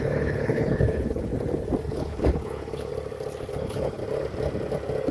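1996 Arctic Cat Panther snowmobile's two-stroke engine idling steadily, running evenly now that its stuck carburetor needle valve has been freed. A single thump about halfway through.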